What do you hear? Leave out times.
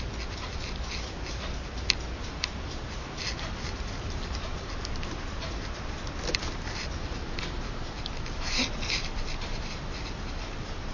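A kitten's paws tapping and scratching on a laptop keyboard and wooden desk: faint, scattered soft clicks with a few sharper single ticks.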